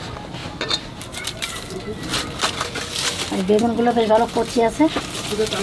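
Light kitchen handling: scattered clinks of metal bowls and rustling as raw fish pieces are handled, with a woman's voice speaking briefly in the background about two-thirds of the way through.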